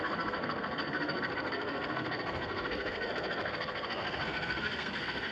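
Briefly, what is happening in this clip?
Garden-railway model train running on outdoor track, heard from a microphone riding on one of its wagons: a steady rattle of wheels over the rails with a constant whine from the locomotive's motor and gears.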